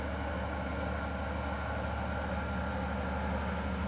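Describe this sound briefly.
MÁV M62 diesel locomotive's two-stroke V12 engine working hard as it accelerates a loaded ore train, a steady low drone that grows louder as the locomotive approaches.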